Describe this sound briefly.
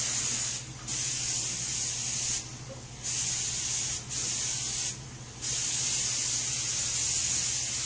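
Gravity-fed paint spray gun with a 1.8 mm tip hissing steadily as it sprays two-pack primer onto a car's rear quarter panel.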